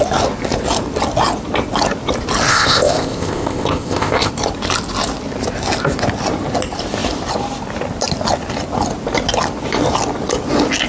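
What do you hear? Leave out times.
Close-miked crunching and chewing of crispy fried cheese balls: many small crackly bites and wet mouth sounds.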